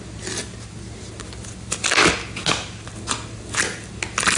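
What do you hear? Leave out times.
Glossy slime being peeled out of plastic heart-shaped tubs and pulled and stretched by hand: scattered sharp clicks and sticky crackling, a few louder clicks among them.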